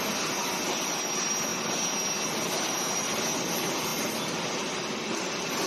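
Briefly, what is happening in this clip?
Steady rushing noise of a fabrication workshop, like fans or machinery running, at an even level throughout.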